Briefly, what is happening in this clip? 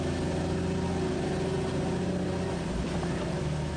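Jeep engine running steadily at low speed while the vehicle crawls along an off-road trail, heard from on board.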